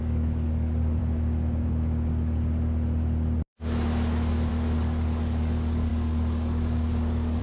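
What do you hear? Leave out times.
Honda 30 outboard motor driving a small boat at a steady cruising speed.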